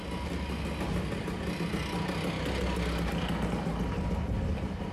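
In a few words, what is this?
motor scooter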